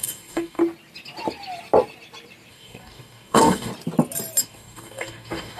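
A string of sharp knocks and clinks, the loudest a little past the middle followed by a brief high ring: the acetone container being opened and handled to pour acetone into a plastic can lid.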